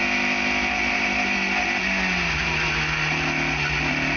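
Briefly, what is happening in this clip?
Onboard sound of a Formula Junior single-seater racing car's engine running hard at speed. The pitch climbs.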